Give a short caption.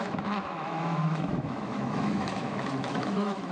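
Subaru Legacy rally car's flat-four engine at full throttle, climbing in pitch through each gear and dropping back at every upshift. Over several separate drive-bys it lifts off and revs again.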